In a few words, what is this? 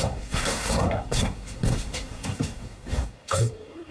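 bedding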